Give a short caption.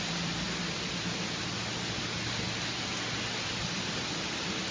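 Heavy rain falling steadily, with thunder.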